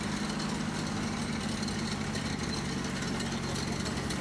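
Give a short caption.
The 18-litre Ford GAA V8 engine of an M7B1 Priest self-propelled howitzer running steadily as the tracked vehicle drives past at low speed, its pitch shifting a little now and then, with the steel tracks clattering.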